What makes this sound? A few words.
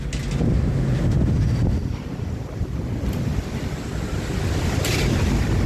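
wind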